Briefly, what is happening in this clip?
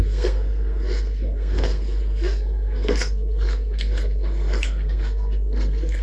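A raw red onion bitten into and chewed.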